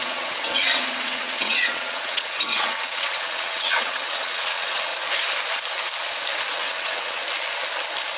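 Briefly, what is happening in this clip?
Grated coconut sizzling steadily in hot oil in a metal pan, being fried until it turns reddish.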